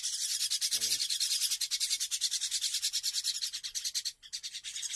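Common myna chicks begging with harsh, rapid rasping calls, a fast continuous scratchy chatter that breaks off briefly near the end. A short human voice sounds about a second in.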